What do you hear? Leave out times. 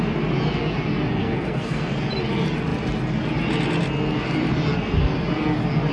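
A steady, even low rumble with a faint hiss above it, with no distinct events, as from the live outdoor recording.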